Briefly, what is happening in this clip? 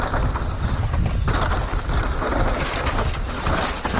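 Mountain bike descending a dirt trail at speed: wind rushing over the camera's microphone together with the rumble of knobby tyres over dirt and roots and the clatter of the bike over bumps.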